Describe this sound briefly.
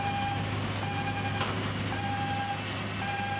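Mobile rubber-tyred yacht gantry crane running.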